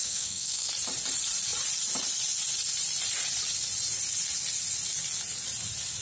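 Chopped onions sizzling steadily in a little hot oil in a nonstick pan, now beginning to brown, with a few faint scrapes as they are stirred.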